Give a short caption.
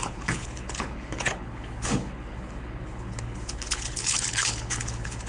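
Foil card-pack wrappers crinkling and tearing, and trading cards being handled, in an irregular run of crinkles and sharp clicks.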